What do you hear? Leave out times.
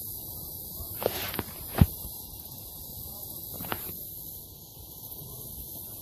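Steady high-pitched insect chorus at a pond.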